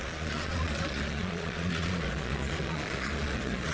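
Spectator crowd: a steady hubbub of many voices that swells slightly about two seconds in.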